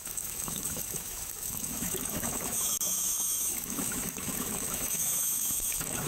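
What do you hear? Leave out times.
Scuba diver breathing through a demand regulator, heard from inside an underwater camera housing.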